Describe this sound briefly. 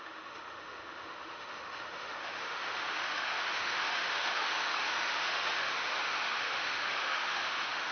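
Lionel 0-6-0 O gauge electric toy train running around a loop of three-rail track, with a steady rolling rattle from wheels and cars.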